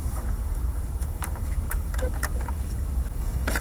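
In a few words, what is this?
clicks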